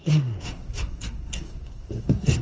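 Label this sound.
brush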